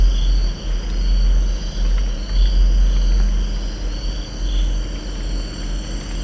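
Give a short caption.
Rainforest insect chorus.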